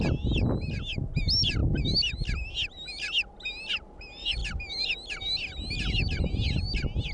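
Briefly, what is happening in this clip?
Steppe eagles calling at the nest.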